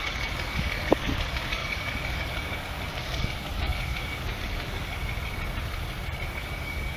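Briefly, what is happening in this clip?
Vintage farm tractor engines idling, a steady low rumble.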